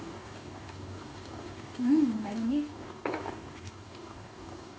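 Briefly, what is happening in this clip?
Chicken pieces cooking in barbecue sauce in a frying pan, the sauce bubbling steadily.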